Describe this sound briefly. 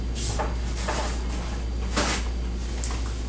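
A man chewing a mouthful of shrimp aguachile, with a few faint wet mouth sounds over a steady low hum.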